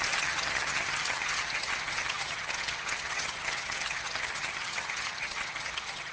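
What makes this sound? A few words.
audience applause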